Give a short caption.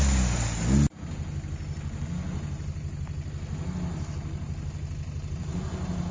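Off-road 4x4 engines working through mud, in three cut clips. First an engine revs up and down several times.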